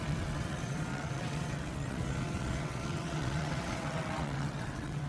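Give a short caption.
Small folding quadcopter drone's propellers running with a steady buzzing whine as it descends and settles on grass.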